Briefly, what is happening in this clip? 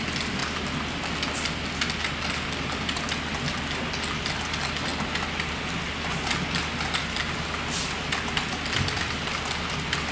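Model railroad freight cars rolling past on the track: a steady patter of many small wheels clicking over rail joints, over a low steady hum.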